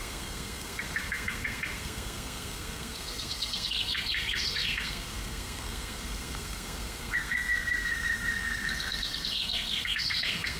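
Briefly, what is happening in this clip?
Songbirds singing, more than one bird.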